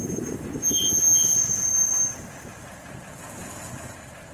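Steel train wheels squealing high and thin against the rails over a low rolling rumble. After about two seconds the squeal stops and the sound drops to a quieter rumble.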